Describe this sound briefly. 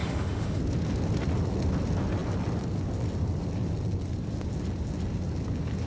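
A steady, dense low rumble.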